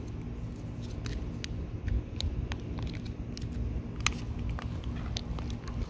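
Hands opening a Kinder Surprise egg: scattered small clicks and crackles over low handling rumble, the sharpest click about four seconds in.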